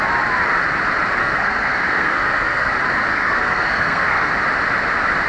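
Steady, even rush of a rocky river tumbling down a waterfall of several small drops, with white water splashing over the rocks close by.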